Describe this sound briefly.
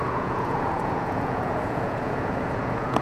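Steady city street ambience with a low traffic rumble.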